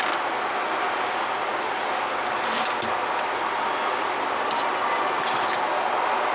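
Steady background hiss of room noise, with a single sharp click about two and a half seconds in and a couple of faint, light clatters near the end.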